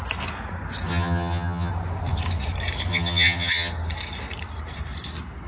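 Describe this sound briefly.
Light clicks and rubbing of a plastic shift sensor being handled and pressed onto a transmission's shift shaft.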